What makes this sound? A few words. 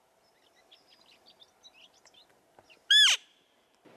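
elk call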